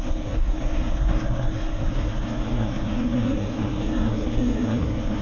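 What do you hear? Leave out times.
Diesel bus engine and road noise heard from inside the bus while it drives.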